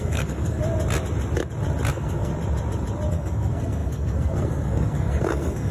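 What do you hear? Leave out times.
Several small dirt bikes running together, a steady low engine rumble with a few short sharp clicks.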